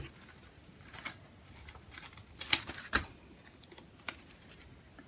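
Handmade paper washi tape being peeled off its sheet and handled: quiet rustling with a few short, sharp crackles, the loudest about two and a half seconds in.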